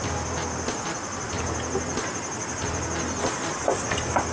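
Insects, crickets or similar, trilling steadily in a high, rapidly pulsing tone. Near the end there are two short, sharp knocks about half a second apart.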